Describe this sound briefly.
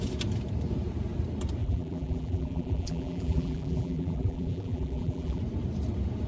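Steady low rumble of a car's idling engine heard inside the cabin.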